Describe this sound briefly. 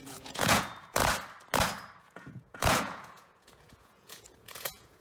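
Shotgun shots during a practical shooting stage.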